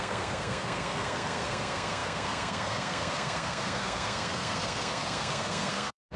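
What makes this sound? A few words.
waterfall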